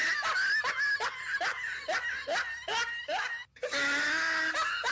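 A voice crying out in loud, rhythmic bursts, about two to three a second, then one long held cry near the end: an exaggerated, comic wailing outburst.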